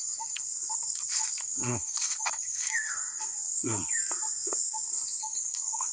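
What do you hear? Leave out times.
Steady high-pitched drone of insects, likely crickets, in the grass, with a few short falling "mm" hums from a man eating durian and scattered faint clicks.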